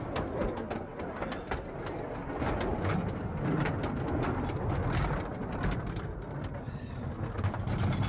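A vehicle running, with a steady low rumble and frequent rattles and knocks throughout.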